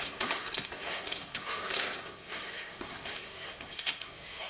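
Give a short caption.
Ratcheting tap wrench clicking in quick irregular runs as a Heli-Coil tap is started into a cast-iron exhaust manifold through a drill guide.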